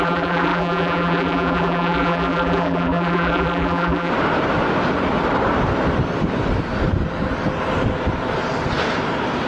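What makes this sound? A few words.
jet airliner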